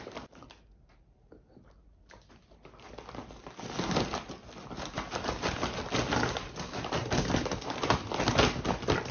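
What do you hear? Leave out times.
Foil-lined Takis Fuego chip bag crinkling loudly as it is handled, shaken and poured out.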